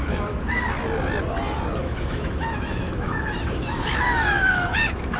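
Several gulls calling over one another, short arched cries and longer falling calls, the loudest a long downward-sliding call about three and a half seconds in.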